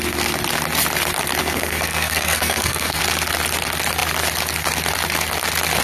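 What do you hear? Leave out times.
Steady rain falling, with many small drips and patters on the ground and hard surfaces, over a low steady hum.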